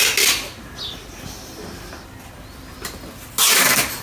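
Two brief bursts of noise, one just after the start and a louder one near the end, with quiet background between.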